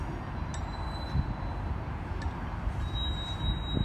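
Distant freight train rolling into a rail yard: a low, steady rumble, with a thin high squeal of steel wheels starting about three seconds in.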